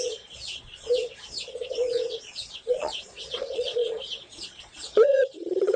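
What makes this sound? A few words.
dove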